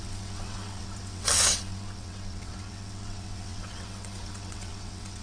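Steady low electrical hum, with one short breathy burst from a person about a second in.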